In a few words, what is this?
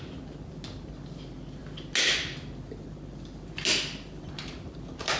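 fidget toy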